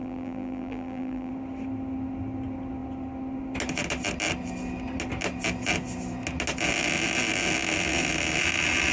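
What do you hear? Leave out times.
Wire-feed (MIG) welder arc welding steel tubing to a car's frame.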